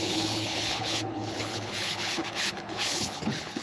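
Cardboard and packing material rustling and scraping as a tightly packed parts box is pulled open by hand, coming and going in short rushes with brief pauses.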